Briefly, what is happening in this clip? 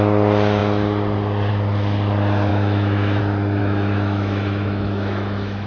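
de Havilland Turbo Beaver's turboprop engine and propeller at takeoff power as the amphibious-float plane lifts off and climbs away.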